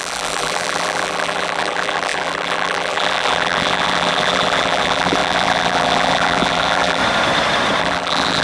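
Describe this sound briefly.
Auckland diesel multiple-unit train.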